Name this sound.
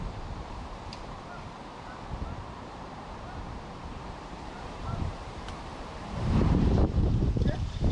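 wind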